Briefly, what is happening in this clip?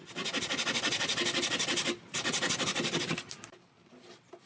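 Thin-bladed hand saw cutting slots into the edge of a round wooden tabletop.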